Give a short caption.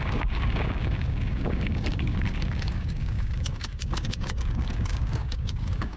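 Wind buffeting the microphone of a camera on a moving bicycle, a loud steady rumble, with the tyres rolling over a gravel track.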